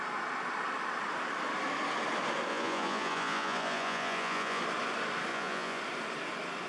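Rushing noise of passing road traffic, a vehicle swelling to its loudest a little past the middle and then fading.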